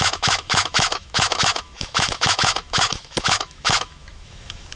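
Airsoft rifle fired in a rapid string of single shots, roughly four or five a second, for about four seconds, then it stops.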